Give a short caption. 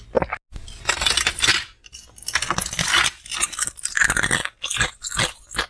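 Hard ice being bitten and crunched between the teeth, close to the microphone, with dense sharp crunches and cracks of breaking ice.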